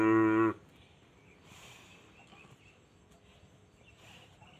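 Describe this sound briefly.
Cattle mooing.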